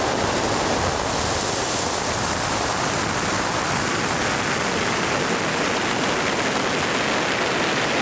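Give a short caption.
Large RC sport jet model's turbine engine running, heard as a steady loud rush mixed with wind noise.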